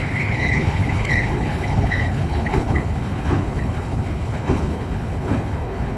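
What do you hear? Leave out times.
A train of Network Rail yellow coaches with a Class 73 locomotive passing through a station, wheels rumbling and squealing on the rails.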